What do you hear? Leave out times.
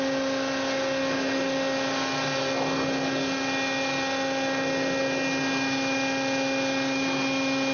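Electric forklift-battery changing machine running: a loud, steady electric hum, one held tone with overtones that does not change.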